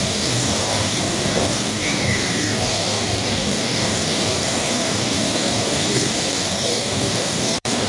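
Steady, even din of a bumper-car rink in use: the electric cars running around the floor, with a babble of voices mixed in.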